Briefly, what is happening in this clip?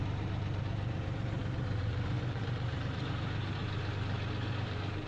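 John Deere 5045D tractor's three-cylinder diesel engine running at low revs as the tractor is manoeuvred.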